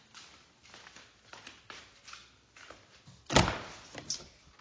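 Footsteps on a concrete garage floor, then about three and a half seconds in a single loud thunk as the Jeep Wrangler's door latch is released and the door is pulled open, followed by a few light clicks.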